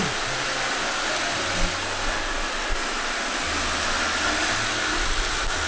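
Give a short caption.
Robot vacuum cleaner running: the steady whir of its suction fan and brushes as it drives across a hard floor, with a few knocks.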